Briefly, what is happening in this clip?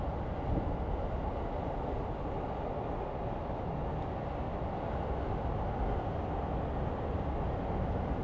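Steady city traffic rumble heard while walking.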